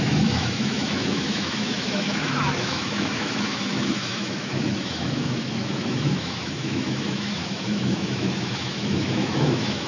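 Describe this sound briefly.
Workshop machinery running: a steady loud rushing noise with a low rumble underneath.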